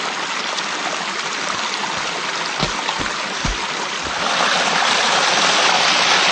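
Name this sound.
stream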